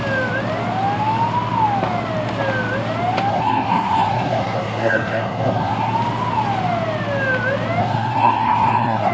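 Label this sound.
siren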